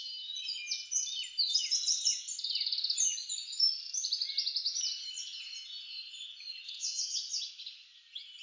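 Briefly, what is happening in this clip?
Many birds chirping and singing over one another in a dense chorus, with a thin held whistle note now and then.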